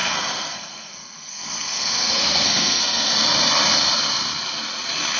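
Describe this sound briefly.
Single-engine turboprop jump plane taxiing past.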